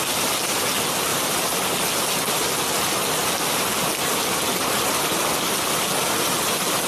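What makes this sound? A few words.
hiss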